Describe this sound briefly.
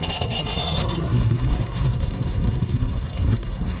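Cessna 182's piston engine and propeller running at low power, heard from inside the cockpit as the aircraft rolls out along a grass airstrip after landing.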